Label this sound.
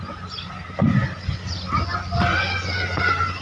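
animal call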